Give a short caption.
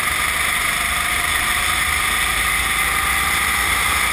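Kart engine heard from onboard, running and accelerating as the kart pulls away and laps, its pitch climbing in several long rises.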